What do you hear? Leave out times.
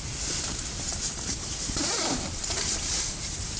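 Blankets and clothing rustling as a person shifts and handles bedding, in several short swishes.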